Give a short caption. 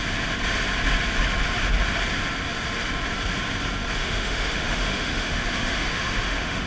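Snowmobile riding at a steady speed: engine and track running steadily at an even level, with wind noise on the machine-mounted microphone.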